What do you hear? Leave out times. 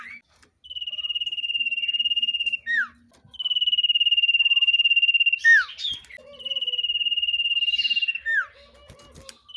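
Common iora (sirtu, cipoh) singing loudly, a male in breeding condition.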